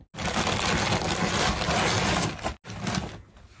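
Gift wrapping being torn and crinkled as a present is unwrapped. It is a dense paper rustle lasting over two seconds, with a short, quieter rustle after a brief pause.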